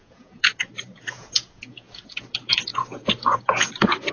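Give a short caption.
Someone typing on a computer keyboard, with clicks in uneven runs and short pauses between them.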